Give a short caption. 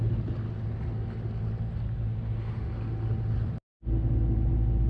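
A sailboat's auxiliary engine running steadily while motor-sailing.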